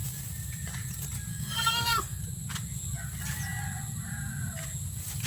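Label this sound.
farm animal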